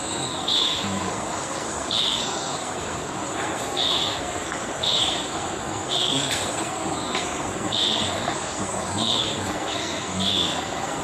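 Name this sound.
bird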